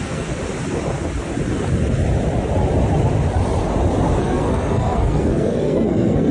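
Sea waves breaking and washing up the shore: a wash of surf that swells from about one and a half seconds in and ebbs near the end, with wind rumbling on the microphone.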